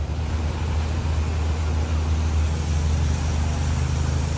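Steady rain falling, an even hiss, over a constant low rumble.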